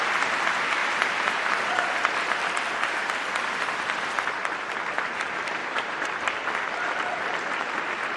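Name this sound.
applause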